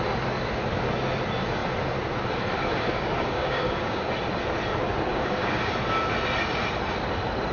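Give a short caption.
Passenger train running on the rails: a steady rolling noise, with faint squealing from the wheels on the curve.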